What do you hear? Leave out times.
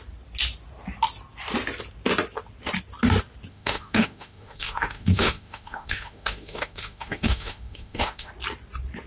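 Close-up mouth chewing and crunching of pecel with crunchy balado cassava chips: a steady run of short, irregular crunches and mouth clicks, faint overall.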